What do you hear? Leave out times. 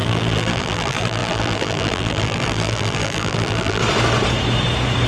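Heavy machinery running steadily with a strong low hum.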